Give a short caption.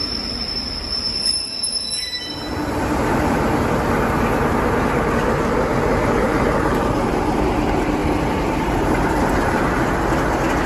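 Passenger coaches rolling slowly past behind a diesel locomotive, wheels and bogies rumbling on the track.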